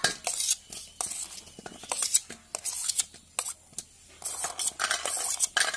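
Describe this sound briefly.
Metal spoon scraping and clinking against a stainless steel plate and bowl as boiled potato pieces are tipped into the bowl, in several bursts of scrapes and knocks.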